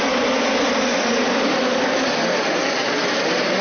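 A field of USAC midget race cars running hard together on a dirt oval at the start of the race: a loud, dense engine drone of many overlapping, fairly steady pitches.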